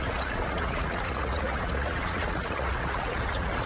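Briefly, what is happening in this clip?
The Virgin River rushing steadily over its bed.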